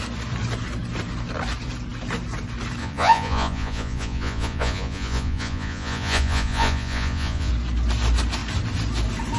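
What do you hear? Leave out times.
Paper towels rustling and rubbing as metal hand-mixer beaters are wiped clean of lipgloss base.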